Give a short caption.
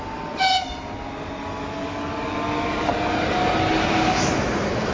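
Pesa Elf electric multiple unit passing along the platform.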